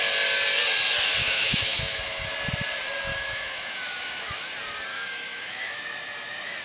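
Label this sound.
drone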